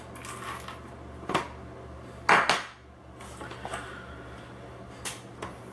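Tools and small metal parts being moved about and set down on a workbench: a few scattered clacks and knocks, the loudest a quick double knock about two seconds in.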